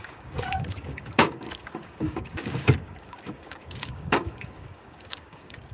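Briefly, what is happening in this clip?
Wind buffeting the microphone in gusts and water lapping around a small outrigger boat, with scattered sharp knocks and splashes throughout.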